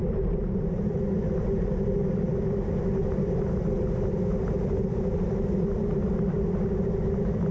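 Wind rushing over a bike-mounted GoPro microphone on a fast road-bike descent: a loud, steady rumble with no breaks.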